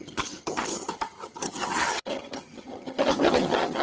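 A fingerboard rolling and clacking on small tabletop ramps and boxes: a quick, irregular run of sharp taps from the deck popping and landing, with the small wheels rolling between them.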